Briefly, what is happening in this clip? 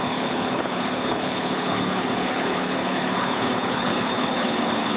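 In-cab sound of a 6V53 Detroit Diesel two-stroke V6 in a 1972 Dodge AT4-760 prime mover, running steadily under way at road speed. Its note shifts a little now and then, over road and wind noise.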